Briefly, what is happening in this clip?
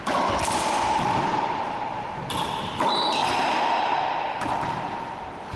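Racquetball doubles rally: the rubber ball struck by racquets and rebounding off the court walls and floor, a string of sharp thuds that echo in the enclosed court, with a few short sneaker squeaks.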